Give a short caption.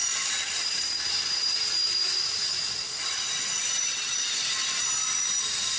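Amtrak Northeast Regional passenger train rolling past close by, its wheels squealing in many steady high-pitched tones.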